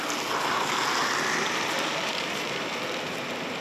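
Curling brooms sweeping the ice in front of a sliding stone: a steady rushing swish that swells about a second in.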